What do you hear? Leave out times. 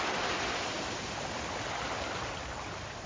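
Water pouring from a pipe into a holding tank.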